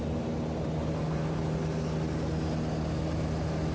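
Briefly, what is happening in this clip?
Piper Tri-Pacer's four-cylinder piston engine and propeller droning steadily, heard from inside the cabin.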